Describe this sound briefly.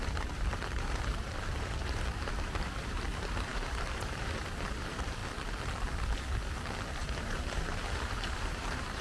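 Steady rain falling, an even hiss of drops that does not let up, with a low rumble underneath.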